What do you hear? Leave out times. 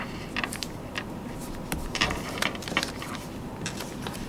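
Origami paper being folded and creased by hand: faint rustling and crinkling, broken by scattered sharp crackles as the folds are pressed.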